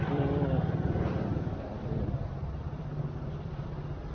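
Motorcycle engine running at low speed, a steady low rumble, amid congested road traffic.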